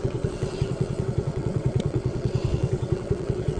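Motorcycle engine running steadily with a fast, even putter, and one sharp click about two seconds in.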